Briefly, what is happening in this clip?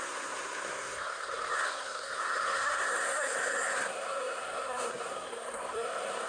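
Roadside traffic noise from motorcycle engines passing on the road.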